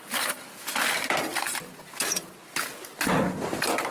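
A long metal rod scraping and rattling through scrap and litter on the ground, in a series of irregular clatters.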